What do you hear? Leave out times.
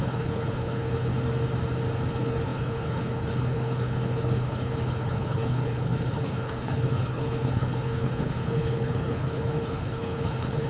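Steady cabin drone of a turboprop airliner in flight: engine and propeller heard inside the cabin as a low hum with a higher steady tone.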